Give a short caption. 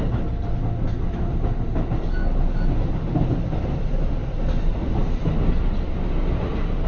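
Kintetsu 1021 series electric commuter train running, heard from inside the car: a steady rumble of wheels on the rails, with the clickety-clack of the wheels crossing rail joints now and then.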